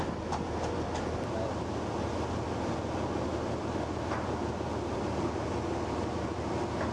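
Steady low drone of a cargo ship's engine and machinery running, with a constant wash of wind and sea noise over it.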